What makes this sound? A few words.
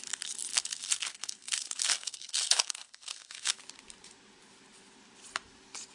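foil wrapper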